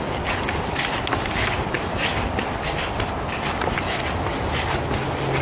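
Footsteps walking across a dry cemetery lawn, light irregular steps, over a steady background hum of distant traffic.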